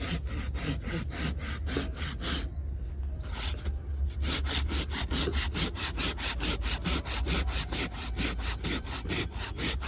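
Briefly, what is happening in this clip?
Hand pruning saw cutting into a thick Celtis australis trunk with quick, steady back-and-forth strokes, rasping through the wood. The sawing stops briefly a few times and starts again.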